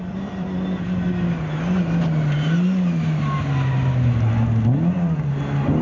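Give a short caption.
A rally car's engine is revving hard, its pitch swinging up and down repeatedly as the driver lifts off and accelerates through corners.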